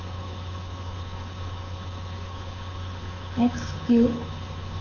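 Steady low electrical hum running without change, with a few short spoken syllables about three and a half seconds in and again just at the end.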